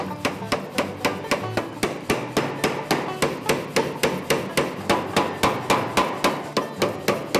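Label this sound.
power hammer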